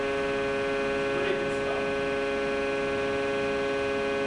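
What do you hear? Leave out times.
Steady whine of a large hydraulic compression testing machine's pump, one held pitch with many overtones and no change in level.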